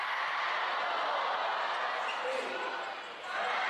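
Volleyball rally in an indoor arena: the ball is struck by hands over a steady, loud crowd din that dips briefly a little after three seconds.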